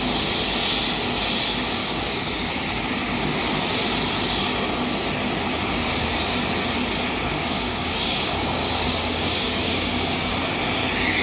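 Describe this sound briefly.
Helicopter turbine engine running steadily on the ground: an even rush of noise with a steady high whine and a low hum.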